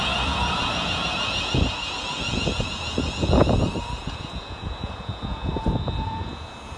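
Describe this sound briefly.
Class 350 Siemens Desiro electric multiple unit pulling away, its running noise and high motor whine fading as it draws off.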